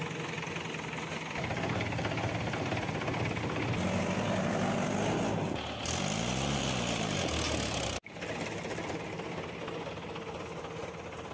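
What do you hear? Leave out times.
Diesel engines of a backhoe loader and a farm tractor running steadily.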